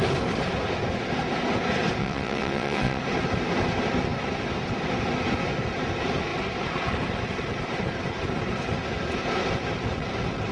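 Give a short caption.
Loco-hauled passenger train running on the track, heard from an open carriage window: a steady rumble of wheels on rail with clickety-clack over rail joints.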